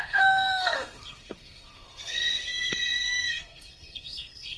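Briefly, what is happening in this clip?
Farmyard fowl calling: several loud, harsh calls.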